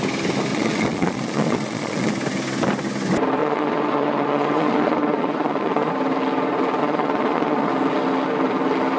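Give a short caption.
Helicopter hovering with an underslung load on a long line: a steady drone of several held tones at a constant pitch.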